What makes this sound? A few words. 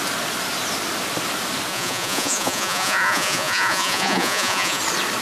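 bird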